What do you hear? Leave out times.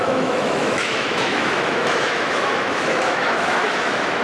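Ice hockey arena crowd noise: a steady hubbub of many voices in a large, echoing rink. Scattered sharp clacks of sticks and puck and thuds against the boards come through it.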